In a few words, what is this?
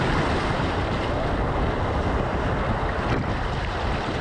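rapids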